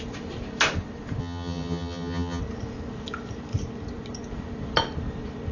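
Kitchen handling sounds while an egg is readied for breading: two sharp knocks, one about a second in and one near the end, with light scattered clinks of a fork in a glass bowl between them, over a steady low hum.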